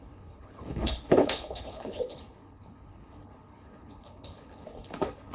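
A door being moved, with sudden knocks and scrapes: a cluster about half a second in and another near the end.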